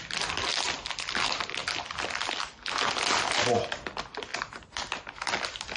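Plastic blind-bag packet crinkling and rustling in many small crackles as it is handled and worked open by hand.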